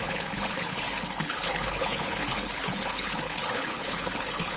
Schiltach, Deutschland - Schiltach, fountain
At the main street listening to the sound of a more modern 70's style fountain. Parallel some cars passing by.
soundmap d - social ambiences, water sounds and topographic feld recordings